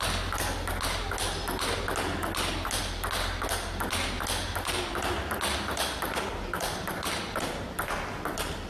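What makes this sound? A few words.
table tennis ball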